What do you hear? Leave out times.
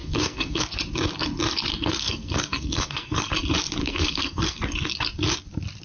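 Close-miked, crunchy chewing of fried food, a dense run of crackling bites and wet mouth sounds.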